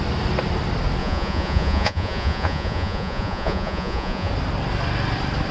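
Steady street noise with a low traffic rumble, and a few light knocks of a knife on a wooden chopping board as a block of paneer is sliced, the sharpest about two seconds in.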